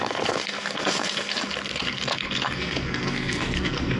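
Weimaraner lapping water from a bowl: quick, irregular wet slurps and clicks. A low steady hum comes in about halfway through.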